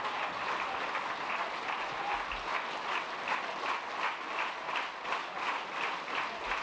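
Football crowd clapping: a general crowd noise that settles, about two and a half seconds in, into steady rhythmic clapping of about three claps a second.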